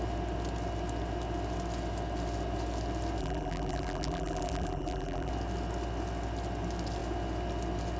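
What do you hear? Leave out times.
A steady machine hum with a constant low rumble and a few held whining tones, unchanging throughout, with light rustling and ticking from gloved hands working dye through hair.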